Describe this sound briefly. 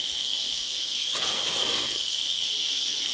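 A steady, high-pitched insect chorus shrilling without a break.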